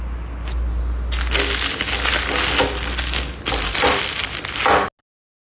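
Crackling, rustling handling noise with two sharp knocks near the end, cut off abruptly about five seconds in.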